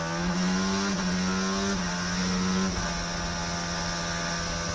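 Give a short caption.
Onboard sound of an IndyCar's Honda twin-turbo V6 at racing speed, the revs climbing and falling with each gear change.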